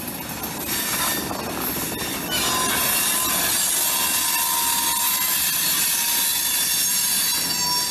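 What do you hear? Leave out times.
Loaded covered hopper cars of a freight train rolling past, their steel wheels squealing in steady high tones over the rumble and clatter of the trucks on the rails.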